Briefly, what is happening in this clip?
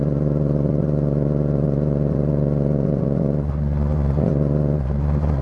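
2023 Yamaha XSR700's parallel-twin running through an Akrapovic carbon full exhaust system with the dB killer removed, heard from the rider's position while cruising. The engine note holds steady, with several brief dips where it breaks off and picks up again.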